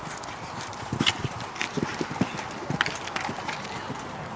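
Hoofbeats of a grey horse cantering on a sand arena surface. The beats come as an uneven run, loudest between about one and three and a half seconds in.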